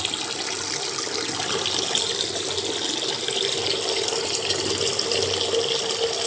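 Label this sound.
noise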